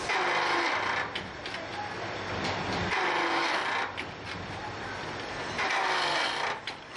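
Milling machine running with a steady hum, its cutter biting into steel scissor blanks three times, about every three seconds. Each cut is loud for about half a second and ends on a short falling tone.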